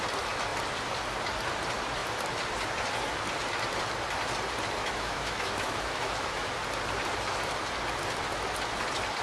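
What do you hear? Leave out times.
Steady rain falling in a forest: a dense, even patter of countless drops that does not let up.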